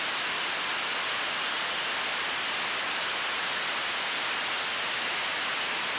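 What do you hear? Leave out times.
7-tonne-class kerosene and liquid-oxygen rocket engine, the third-stage engine of the Korean launch vehicle, firing steadily in a hot-fire test: an even, loud hiss of exhaust, more hiss than rumble, that does not change in level.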